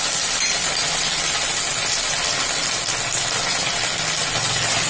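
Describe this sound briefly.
Sliced onions and green capsicum sizzling in hot oil in a stainless steel kadai, stirred and scraped with a wooden spatula, with a few sharp clicks of the spatula against the pan.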